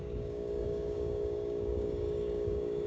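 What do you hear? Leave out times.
A hammer drives nails into steel joist hangers on wooden roof trusses.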